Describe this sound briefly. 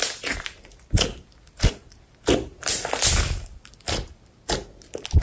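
Hands squeezing, stretching and folding a large mass of slime, giving wet, sticky crackles and irregular clicking pops as air pockets break.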